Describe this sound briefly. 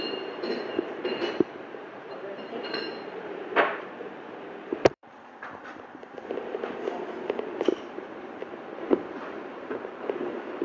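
Indistinct murmur of voices with scattered clinks and knocks, as of goods being handled.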